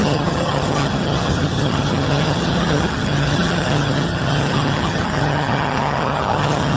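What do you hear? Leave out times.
Steady low road rumble and wind noise from a car driving at speed.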